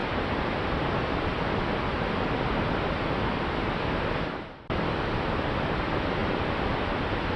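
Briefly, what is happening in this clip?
Steady rushing airflow noise on a microphone aboard the BAE Systems MAGMA unmanned aircraft in flight.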